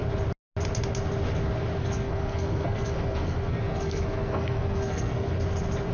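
Steady background hum with two constant tones over a low rumble and hiss, with a few faint clicks near the start. The sound drops out completely for an instant just under half a second in.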